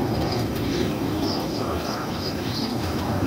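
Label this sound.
birds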